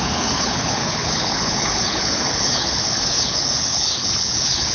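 A car driving past at the start, over repeated high chirps from insects in the background.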